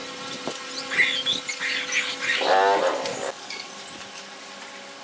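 An animal calls once near the middle, a single call of about a second, over a steady low hum.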